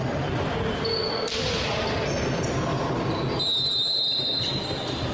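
Indoor basketball game sounds in a large, echoing gym: a basketball bouncing on the hardwood court, short high sneaker squeaks and scattered voices.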